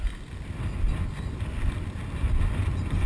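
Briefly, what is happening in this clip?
Wind buffeting the microphone in an irregular low rumble, with footsteps and the rustle of dry grass as a person walks through a field of tall grass and stubble.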